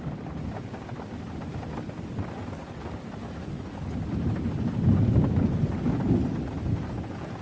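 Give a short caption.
Heavy rain falling on a tin roof, a dense, steady patter of drops.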